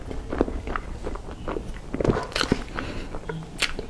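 Close-miked chewing of a soft mouthful of cake, with irregular wet mouth clicks and smacks.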